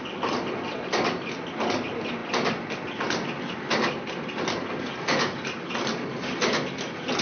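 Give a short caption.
A filter-media pleating machine at work.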